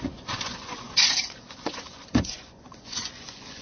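Tortilla chips being bitten and chewed close by: a few separate crunches and rustles, the loudest about two and a half seconds in.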